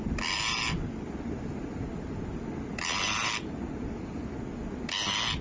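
Rose-ringed parakeet (Indian ringneck) giving three harsh, raspy calls of about half a second each, spaced a couple of seconds apart: an angry, agitated bird.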